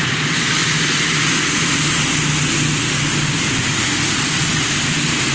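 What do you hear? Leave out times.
Steady traffic and rain noise under the low, constant drone of a running vehicle engine.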